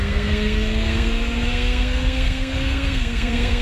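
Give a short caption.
2013 Yamaha FZ8's inline-four engine running through an SC Project oval carbon exhaust while riding, under wind rush.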